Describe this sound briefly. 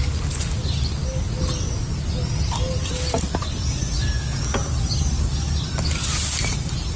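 Straw and dry sticks catching fire, crackling with scattered sharp snaps as the flames take hold, over a low outdoor rumble.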